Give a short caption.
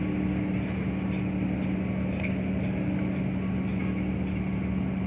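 Steady low drone of a ship's engine with a constant hum, broken by a few scattered knocks and clicks.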